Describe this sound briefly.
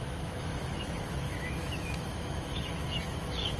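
Outdoor ambience of birds giving short, scattered chirps over a steady low background rumble.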